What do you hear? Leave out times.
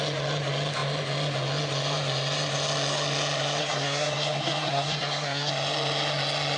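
Ursus farm tractor's diesel engine running flat out under full load as it drags a weight-transfer sled down a pulling track.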